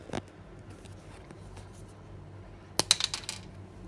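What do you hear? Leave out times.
Plastic felt-tip marker pens and their caps being handled.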